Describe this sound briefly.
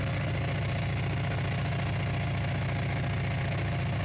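Class 68 diesel-electric locomotive's Caterpillar V16 diesel engine idling steadily, a loud, even hum with no change in speed.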